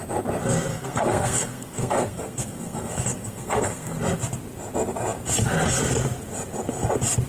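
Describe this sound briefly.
Pen scratching on paper as numbers are written out by hand, in faint, irregular short strokes.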